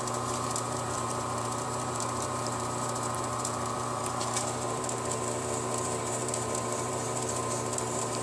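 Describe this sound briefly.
Wood lathe motor running with a steady hum, turning at its low sanding speed while the pen blank is wet-sanded with micro-mesh.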